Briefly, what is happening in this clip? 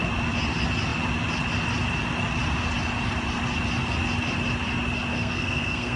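Steady night-time outdoor ambience: insects chirping in a fast, even pulsing pattern over a constant low hum.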